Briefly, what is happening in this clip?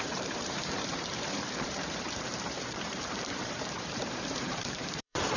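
Rain falling on wet ground, at a moderate level.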